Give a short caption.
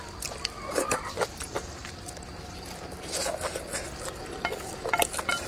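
A person eating thick noodles: three louder slurps spread through, with wet chewing and many small clicks and smacks in between.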